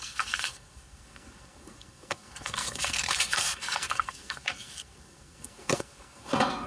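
Paper pages of an old desk diary being flicked and turned by hand, rustling in two spells, with a couple of sharp knocks near the end.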